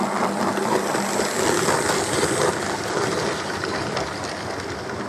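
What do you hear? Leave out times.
OO gauge model railway locomotives running on the track: a steady whirr of small electric motors and wheels on rail.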